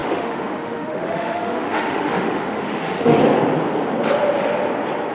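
Game play: a steady rumbling, scraping noise with several sharp knocks, the loudest about three seconds in.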